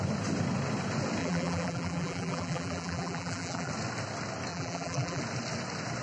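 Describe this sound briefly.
Heavy machinery of a stone-crushing plant running: a steady low noise with a constant hiss over it.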